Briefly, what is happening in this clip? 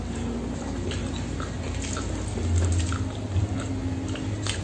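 Close-up eating sounds: biting into and chewing samosa and raw mustard leaves.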